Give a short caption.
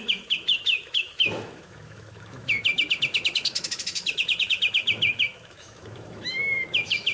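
Kapas tembak bird singing a series of fast, rattling trills.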